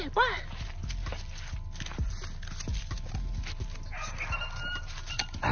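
A young pit bull tugging at a furry lure on a rope, with scuffing and clicks over dry leaves and grass. There is a short whine about half a second in and a louder rough burst near the end.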